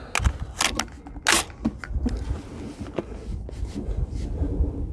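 Sharp clicks and clacks of an AR-15 rifle being handled and readied on a shooting bench: three clear ones in the first second and a half, then a few fainter ticks, over a low wind rumble on the microphone.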